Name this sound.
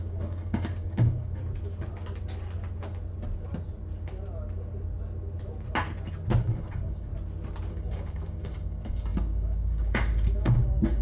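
clicks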